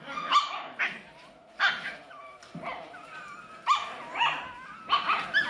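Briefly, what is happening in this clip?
Alaskan Klee Kai puppies yipping and barking in high, short calls.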